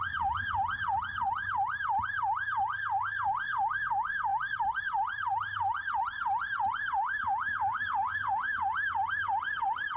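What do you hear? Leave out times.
Police motorcycle siren: a few short falling sweeps.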